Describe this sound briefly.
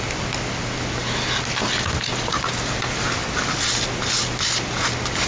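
Hands rubbing and pressing fabric down onto board.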